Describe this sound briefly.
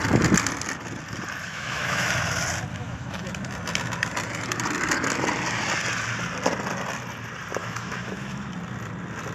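Drift trike's hard plastic rear wheels scraping and sliding across asphalt in waves as it drifts through turns.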